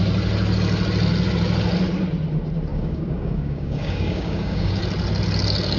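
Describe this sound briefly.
Car engines running at low speed as show cars drive slowly by, the engine note shifting now and then.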